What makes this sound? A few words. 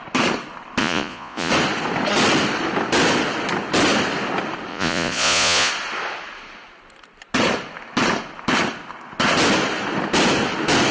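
fireworks cake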